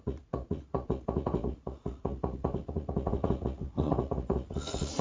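Furnace blower motor starting up a moment in and running with rapid knocking, several knocks a second, over a low hum: the shaft is banging around on worn-out bearings. A brief hiss comes near the end.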